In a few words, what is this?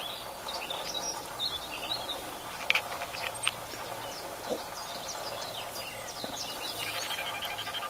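birds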